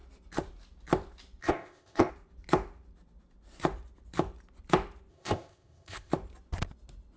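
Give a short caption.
Kitchen knife slicing a jalapeño into rings on a plastic cutting board.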